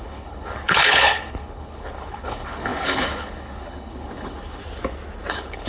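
A cardboard product box's seal tearing as its lid is pulled open, a short rip about a second in, followed by faint rustling of the cardboard.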